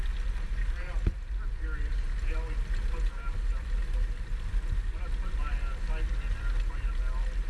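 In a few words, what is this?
water flow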